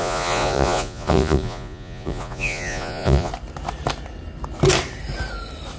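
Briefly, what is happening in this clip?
Cardboard hobby boxes of trading cards being set down and shifted on a wooden tabletop.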